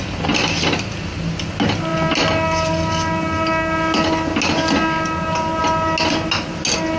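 Steel ladle and steel bowl clinking and tapping against the rim of a stainless steel pressure cooker as kheer is stirred and sugar is added: sharp, irregular metal clicks, about a dozen. A faint steady hum lies underneath.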